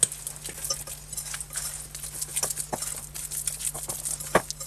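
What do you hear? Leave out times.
Fork stirring a soft cookie batter of margarine, egg, oil, powdered sugar and cornstarch in a glass bowl, with light irregular clicks of the fork against the glass and a couple of sharper taps.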